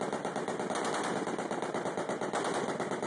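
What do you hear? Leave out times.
Automatic gunfire from a navy ship's deck guns.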